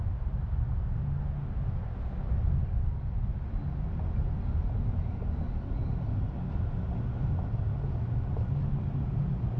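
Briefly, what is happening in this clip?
Steady low rumble of wind buffeting the microphone of a camera mounted on the outside of a moving car, mixed with road and engine noise.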